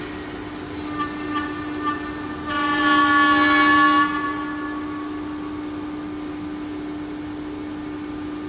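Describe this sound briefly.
STM1325CH CNC router's spindle running with a steady whine, cutting into a wooden door panel.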